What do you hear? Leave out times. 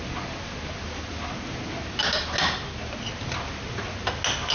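Metal clinks from a chuck key worked in the jaws of a four-jaw lathe chuck as the chuck is turned by hand.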